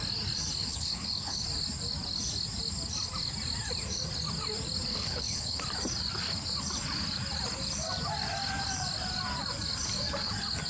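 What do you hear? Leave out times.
Insects trilling steadily and high, with a regular pulsing beat.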